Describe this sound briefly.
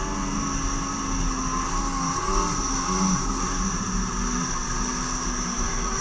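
Snowmobile engine running on the move, its pitch rising and falling with the throttle.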